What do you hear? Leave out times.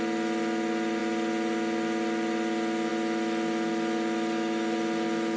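Microdermabrasion machine's motor humming steadily.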